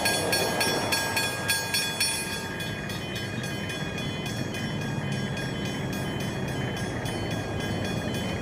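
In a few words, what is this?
crossing bell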